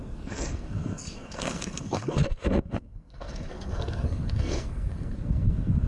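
A hooked bass splashing and thrashing at the water's surface as it is reeled toward the boat, mixed with scattered clicks and knocks, the sharpest about two and a half seconds in.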